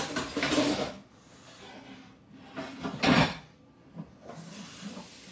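Two bursts of clattering handling noise as removed gas-stove parts are picked up and taken to the sink, then a kitchen tap running as a steady hiss from about four and a half seconds in.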